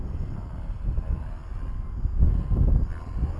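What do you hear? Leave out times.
Wind buffeting the microphone in gusts, the loudest sound, over the faint whine of a Blade 360 CFX electric RC helicopter flying overhead.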